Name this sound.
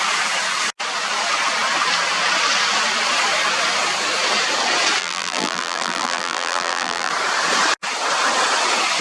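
wind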